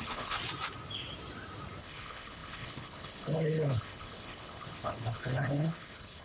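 Steady high-pitched drone of tropical insects, with a second insect chirping in short pulses about twice a second.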